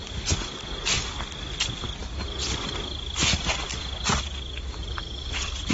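Footsteps on fallen leaves and gravel, about one every half second, with a sharp step or knock a few seconds in. Behind them, a faint high-pitched insect trill runs steadily, breaking off twice for a moment.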